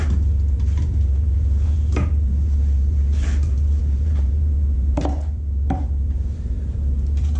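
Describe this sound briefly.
Homemade pickaroons hooking into firewood logs, with the logs and a wooden slab knocking and clattering against each other and the concrete floor as they are lifted and dragged.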